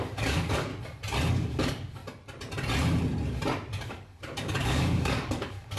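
Ford 351 Windsor V8 catching and running roughly, surging and sagging about once a second as the throttle is worked at the carburetor, struggling to keep running. The owners suspect dirt in the carburetor, possibly from diesel left in the fuel line.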